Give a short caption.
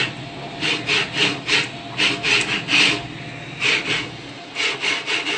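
Anet A8 3D printer's X carriage pushed back and forth by hand along its steel guide rods.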